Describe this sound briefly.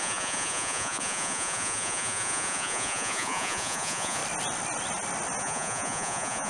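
A steady, high-pitched drone of insects.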